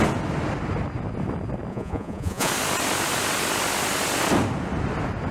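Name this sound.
Gatling gun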